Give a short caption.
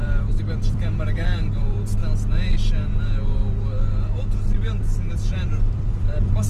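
A man talking over the steady low drone of a Nissan 100NX's engine and road noise, heard from inside the cabin while the car cruises.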